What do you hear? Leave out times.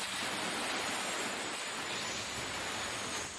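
Small handheld electric circular saw cutting laminate (mica) sheet: a high motor whine.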